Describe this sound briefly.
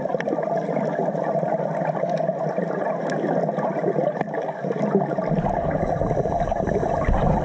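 Muffled underwater rushing and bubbling picked up by a camera in its waterproof housing on a scuba dive, with many small crackling clicks.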